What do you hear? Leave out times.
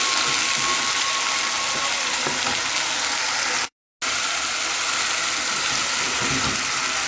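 Ground green chili paste sizzling in hot oil in a frying pan, a steady hiss that eases a little over time.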